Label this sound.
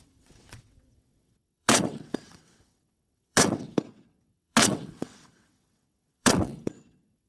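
rifle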